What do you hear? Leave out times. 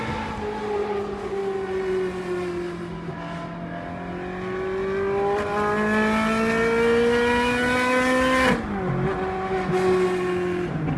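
Ferrari 430 Scuderia's flat-plane V8 with headers and a loud aftermarket exhaust, on the move at part throttle. The engine note climbs slowly, eases back down and climbs again.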